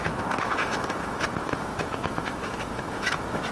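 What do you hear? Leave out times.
A shovel digging into thin, stony soil: scattered faint clicks and scrapes, several in quick clusters, as the blade works against stones and roots.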